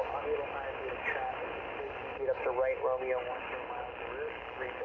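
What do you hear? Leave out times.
Handheld receiver on the 8918 kHz upper-sideband aeronautical channel.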